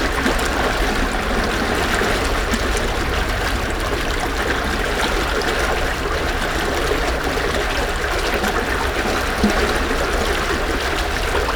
canal, Drava river, Zrkovci, Slovenia - under small bridge